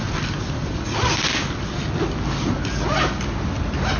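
Zipper on a black fabric goalie-mask bag being pulled open: one short rasping zip about one and a half seconds in. Cloth rustles and smaller scrapes follow as the bag is handled.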